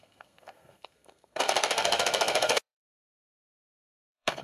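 Airsoft electric gun firing a full-auto burst: a fast, even stream of shots lasting just over a second, cut off abruptly.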